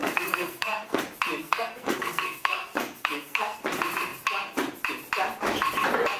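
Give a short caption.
A group of dancers beating a fast, steady rhythm with their hands and feet.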